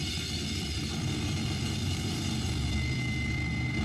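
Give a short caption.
Sludge/noise recording: a dense, steady wall of distorted noise over a heavy low rumble, with no clear beat.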